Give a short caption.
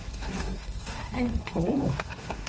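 Plastic food bags rustling and crinkling as hands rummage in a soft cool bag, with quiet voices in the background.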